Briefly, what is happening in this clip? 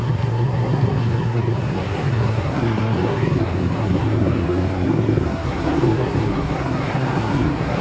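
An engine idling steadily, a low, even rumble with no change in speed.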